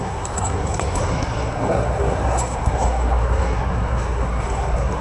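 Outdoor background sound: a steady low rumble, with one sharp click about a second in and a few faint high chirps around the middle.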